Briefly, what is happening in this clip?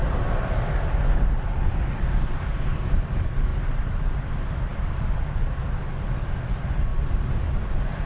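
Strong wind buffeting the microphone over the low rumble of an approaching diesel freight train, a Canadian National EMC SD70M-2 in the lead.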